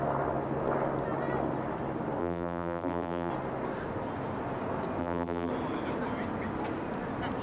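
A short laugh, then steady outdoor background noise.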